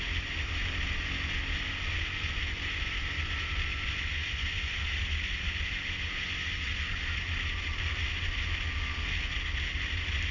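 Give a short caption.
Rental go-kart engine running flat out on track, heard on board with a heavy low rumble of wind on the camera microphone.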